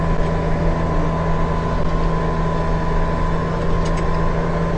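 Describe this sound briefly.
Farm tractor's engine running steadily under way, heard from inside the cab.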